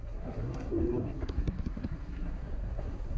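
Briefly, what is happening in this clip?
Wind buffeting a body-mounted camera's microphone during a fast ride down a dirt singletrack, a heavy rumble that rises and falls, with scattered knocks and rattles over rough ground.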